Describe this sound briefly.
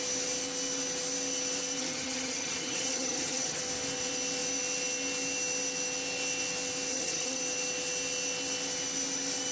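Okuma MB-5000HII horizontal machining center running a cut: the spindle turns at speed as the tool feeds into a metal part, a loud, even hiss with several steady high whining tones, some of which come and go.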